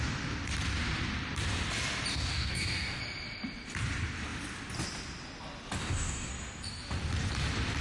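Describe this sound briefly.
Sneakered feet landing on a hardwood gym floor during step and knee-raise drills.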